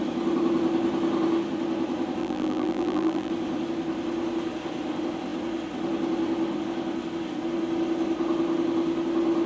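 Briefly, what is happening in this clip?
Electric potter's wheel running at a steady speed, its motor giving a steady hum.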